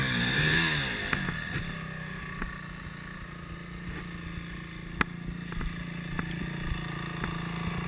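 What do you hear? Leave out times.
Trail dirt bikes' engines: one idling steadily throughout.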